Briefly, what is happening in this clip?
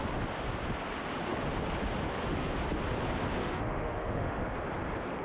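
Whitewater rapids rushing loudly and steadily close around a kayak, with wind buffeting the action camera's microphone and a few louder splashes from paddle strokes.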